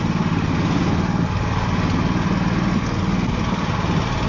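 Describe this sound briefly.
Engine of an open-frame off-road vehicle running steadily while it drives, heard loud and close from aboard.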